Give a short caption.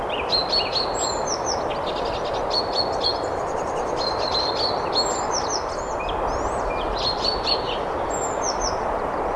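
Songbirds chirping and trilling in short repeated phrases over a steady background rush.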